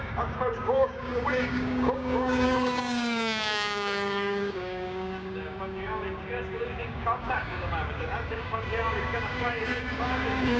125cc motorcycle race ... part two ... Starkeys ... Donington Park ... the race and associated noise ... Sony ECM 959 one point stereo mic to Sony Minidisk ...